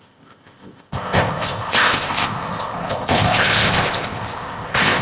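Rustling and clattering of things being handled in a kitchen, with a few sharp knocks, starting about half a second in and cutting off abruptly near the end.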